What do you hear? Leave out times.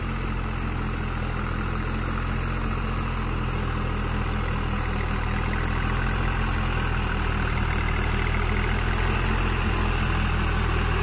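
Same Deutz Fahr 50 hp 4WD tractor's diesel engine running steadily under load while it drives a rotavator through wet paddy mud. It grows louder as the tractor comes close.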